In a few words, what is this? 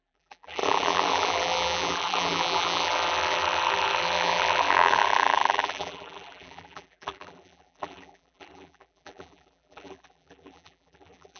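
jackhammer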